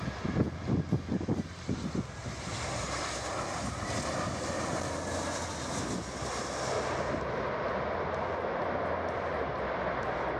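Twin-engine jet airliner landing and rolling out on the runway, with steady jet engine noise. Low gusty rumbles at first, then the engine noise swells about two seconds in; a high hiss stops around seven and a half seconds in and a steady rushing noise carries on.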